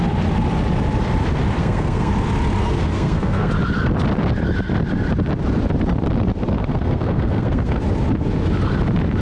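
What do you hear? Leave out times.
Rental kart's engine running at racing speed, heard from onboard with wind buffeting the microphone.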